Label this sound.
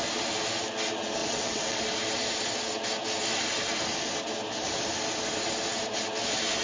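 airbrush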